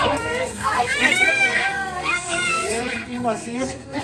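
Many adult and children's voices talk and call out over one another, with no clear words. About a second in, one long, high-pitched call rises and falls.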